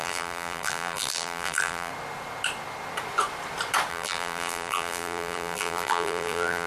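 Irregular sharp clicks and ticks, one or two a second, over a faint background.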